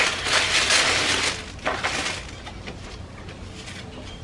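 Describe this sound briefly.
Tissue paper crinkling and rustling as hands unfold it inside a cardboard box.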